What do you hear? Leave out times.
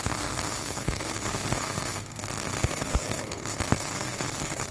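MIG welding arc running on solid wire, a steady crackling hiss with frequent sharp pops, as a horizontal bead is laid on steel.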